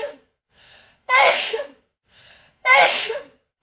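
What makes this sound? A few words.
sneeze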